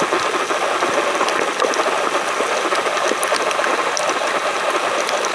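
Steady underwater crackling heard with the microphone submerged, dotted with faint scattered clicks and one sharper click a little under two seconds in.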